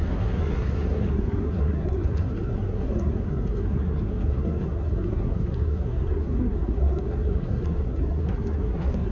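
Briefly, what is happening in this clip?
Steady driving noise of a road vehicle under way: a low, even engine hum over road rumble.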